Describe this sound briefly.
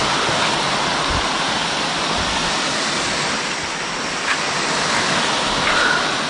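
Steady rush of a rocky stream pouring over boulders in small cascades.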